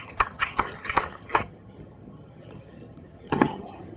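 A few spectators clapping after a point, a short run of sharp, uneven hand claps that stops about one and a half seconds in. Near the end comes a single sharp racket-on-ball strike, the next serve.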